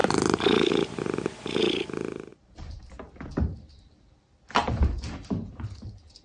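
A cat purring for about three seconds. Then come a few soft thumps and paw patters as a black cat leaps and lands on a cloth-covered floor.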